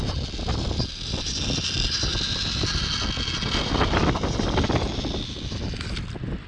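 Wind buffeting the microphone in a heavy low rumble, over the high whine of a 1/16-scale WPL RC crawler's small electric motor and gears as it climbs over rock, with scattered knocks.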